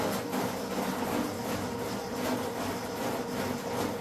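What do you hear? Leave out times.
RIDGID K-50 sectional drain cleaning machine running, its motor humming steadily while the spinning cable rattles and knocks rapidly in the drain as it is fed into a clogged toilet stack.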